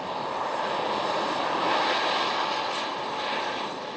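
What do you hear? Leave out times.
A tractor-trailer passes close by on the snow-covered interstate.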